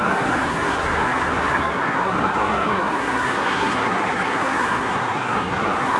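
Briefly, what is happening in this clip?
Fire engine sirens on a slow wail, rising and falling, over steady motorway traffic noise.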